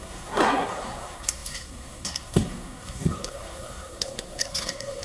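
A spring-loaded alligator clip and its test leads being handled: a short rustle about half a second in, then a sharp snap of the clip near the middle and a smaller click just after, with light ticks between.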